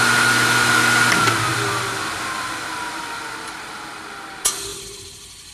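Harvey table saw motor running with a steady hum and whine. It is switched off with a click about a second in, then spins down, its whine falling in pitch as it fades. A second sharp click comes near the end.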